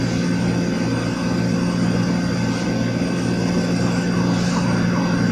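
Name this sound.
hum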